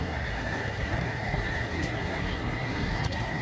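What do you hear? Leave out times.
Steady loud street noise with vehicle traffic and a constant high-pitched whine running over it.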